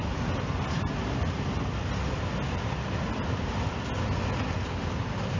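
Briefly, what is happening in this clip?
Long freight train of open-top wagons rolling past close by: a loud, steady rumble of steel wheels on the rails.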